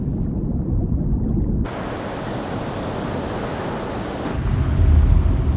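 Rushing, churning seawater around a remote-operated submarine going under. A low rumble swells about four seconds in.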